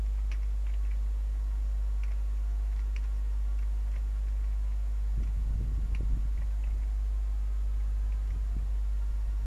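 Steady low electrical hum on the recording, with scattered faint clicks typical of a computer mouse and keyboard in use, and a brief low rumble about five and a half seconds in.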